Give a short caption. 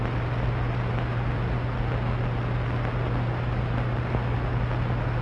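Steady hiss with a constant low hum underneath: the background noise of an old film soundtrack, with nothing else standing out.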